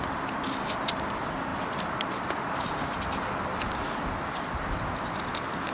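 Fixed-blade knife carving a notch into a green wood stick: a handful of faint, sharp clicks and cuts at irregular intervals.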